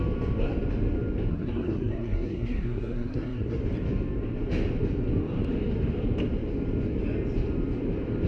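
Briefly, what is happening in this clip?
Wodan Timburcoaster, a GCI wooden roller coaster: its train rolls along the wooden track with a steady rumble and occasional sharp clacks.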